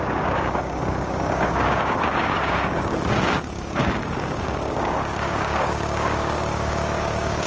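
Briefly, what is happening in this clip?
Mini bike's small engine running under way, its note shifting a couple of times, with wind buffeting the microphone in gusts.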